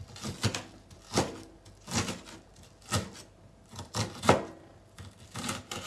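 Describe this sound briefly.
Chef's knife chopping an onion on a wooden cutting board.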